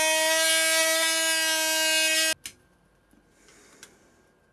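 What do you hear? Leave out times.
Angle grinder cutting through the metal chuck housing of an old Hitachi impact drill.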